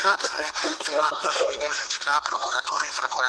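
Speech only: a man talking continuously, as heard from a radio broadcast.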